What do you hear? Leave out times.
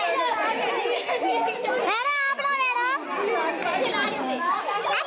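A group of women and children talking over one another at once.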